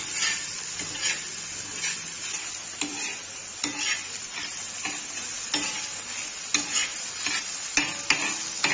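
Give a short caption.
Chopped onions and tomatoes sizzling in oil on a flat tawa griddle, with a metal spatula scraping and tapping the pan as they are stirred.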